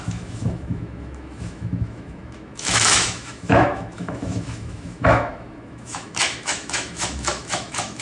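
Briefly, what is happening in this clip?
A tarot deck being shuffled by hand.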